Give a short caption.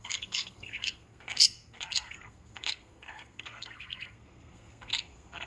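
Budgerigars chirping and warbling in a steady stream of short, quick calls.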